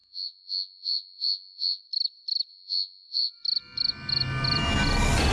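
A cricket chirping steadily, about three short high chirps a second. From about three and a half seconds in, a rushing noise with a deep rumble swells up and drowns it out.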